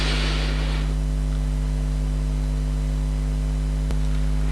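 Steady low electrical hum, mains hum in the recording, with a faint hiss in the first second and a small click near the end.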